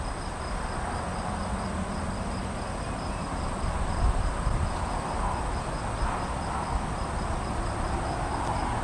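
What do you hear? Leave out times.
Insects chirping steadily: a thin, high, unbroken trill with a fainter rapid pulsing chirp below it, over a faint low rumble.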